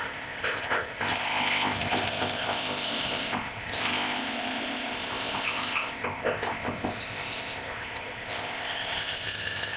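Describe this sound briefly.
Hand-held turning chisels cutting a spinning wooden table leg on a wood lathe: steel scraping and shaving the wood, swelling and dipping in loudness as each cut is made, over a steady low hum.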